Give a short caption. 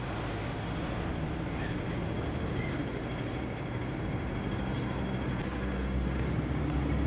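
Busy city street traffic: a steady wash of engine and road noise.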